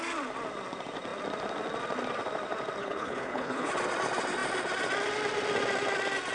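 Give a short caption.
Electric motor and gear whine of a 1/10 scale TRX-4 RC crawler truck creeping over rocks. The pitch rises and falls as the throttle is eased on and off.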